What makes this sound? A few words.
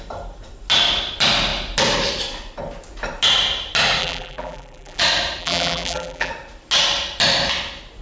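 hammer and chisel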